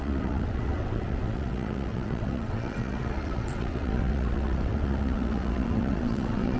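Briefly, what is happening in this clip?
Hankyu 1300 series electric train standing at the platform.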